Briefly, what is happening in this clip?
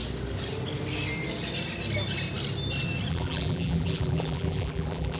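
Birds calling from the trees in short, repeated high calls, over indistinct chatter of a small group of people.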